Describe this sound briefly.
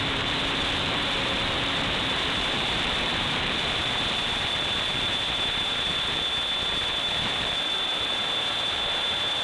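Onboard sound of a small FPV radio-controlled plane in flight: a loud, steady rush of motor, propeller and wind noise.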